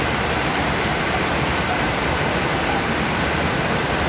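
Heavy rain falling steadily on a wet paved street with standing floodwater: an even, unbroken hiss.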